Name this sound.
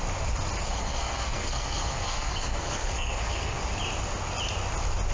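background noise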